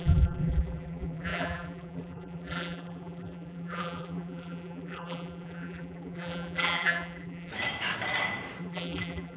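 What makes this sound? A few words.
breathing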